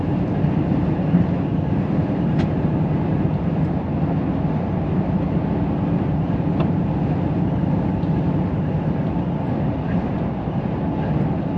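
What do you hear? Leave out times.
Volvo FH semi-truck cruising at road speed, heard from inside the cab: a steady engine drone with tyre and road noise.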